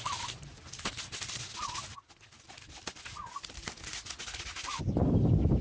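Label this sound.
bird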